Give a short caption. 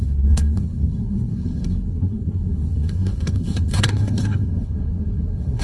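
Steady low engine rumble, with a few light clicks and rattles inside the car.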